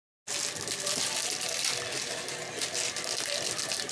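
Silence for about half a second, then the crinkling and tearing of a plastic spaghetti package being opened, with many small clicks and rustles.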